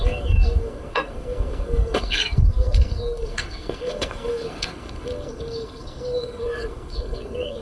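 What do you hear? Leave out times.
Garden birdsong: a pigeon cooing over and over, with higher-pitched chirps from small birds.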